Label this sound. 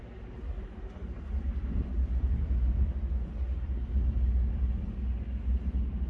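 engine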